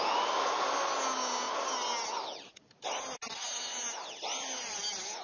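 Corded 3-inch cutoff tool with an abrasive disc cutting into the steel can of an oil filter: a high whine with grinding over it. It cuts off suddenly about two and a half seconds in and starts again half a second later.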